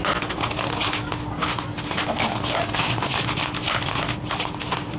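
Irregular light clicks and crinkly rustling of plastic ceiling-fan parts and wiring being handled, over a faint steady hum.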